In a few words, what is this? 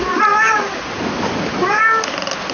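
cat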